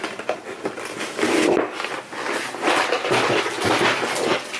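A cardboard model-kit box and bagged plastic parts being handled: irregular rustling with several sharp knocks.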